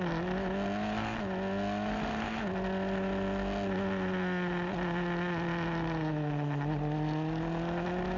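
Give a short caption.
Formula Renault single-seater's engine running hard, recorded onboard. The pitch climbs under acceleration and drops at each lift-off or downshift, over and over through the slalom.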